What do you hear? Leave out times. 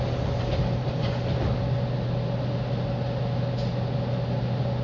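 On board a JR East 205-series electric commuter train: a steady electrical hum from the car's equipment.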